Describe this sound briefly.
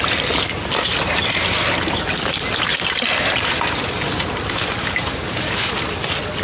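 Hands groping and scooping through shallow muddy water with small fish, making scattered wet splashes and slaps.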